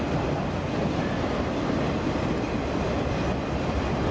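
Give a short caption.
Steady rumble and rattle of a long freight train's enclosed autorack cars rolling past, their steel wheels running on the rails.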